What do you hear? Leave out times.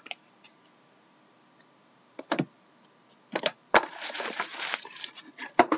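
Hands opening a pack of hockey trading cards: scattered clicks and taps, with short bursts of rustling and scraping as the sleeve comes off and the cards are slid out and shuffled.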